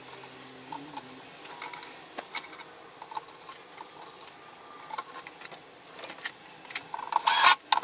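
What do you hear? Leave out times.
Steel lid of an inverter enclosure set down onto the box with a short clatter of metal knocks.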